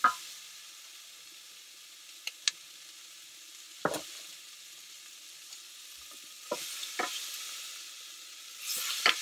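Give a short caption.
Stew meat and onions sizzling in the stainless inner pot of a 3-quart Instant Pot on its sauté setting, stirred with a wooden spoon that knocks and scrapes against the pot now and then.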